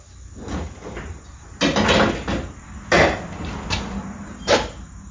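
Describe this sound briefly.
Scattered clicks and knocks of a steel tail panel being pushed and shifted into place on a car's rear body and clamped with locking pliers.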